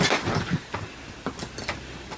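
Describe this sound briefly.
Suitcase being closed and handled: scattered knocks, clicks and rustles.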